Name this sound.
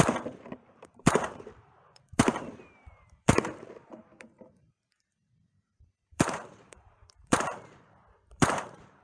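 rifle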